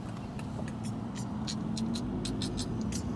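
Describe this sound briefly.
A car running, heard from inside the cabin, its engine and road noise slowly growing louder as it pulls away and picks up speed, with a few light clicks.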